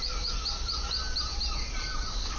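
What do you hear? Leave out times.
Tropical rainforest ambience: insects trilling in fast pulsed rhythms under several birds calling.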